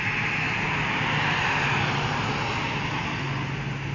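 A low engine hum under a steady rushing noise that swells slightly about one and a half seconds in.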